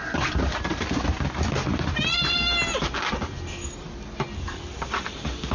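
A cat meows once, a single high call a little before the middle, amid short scuffles and soft thumps of cats wrestling on a bed.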